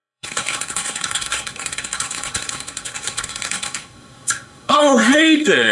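Rapid typing on a computer keyboard: a steady patter of key clicks lasting about three and a half seconds. A man's voice comes in about four and a half seconds in and is the loudest sound.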